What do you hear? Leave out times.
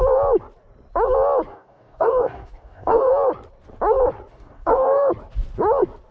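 A blood-trailing hound baying a wounded buck that has stopped and stands at bay.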